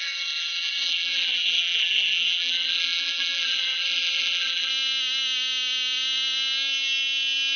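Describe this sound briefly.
Cox .049 single-cylinder two-stroke glow engine running steadily at high speed.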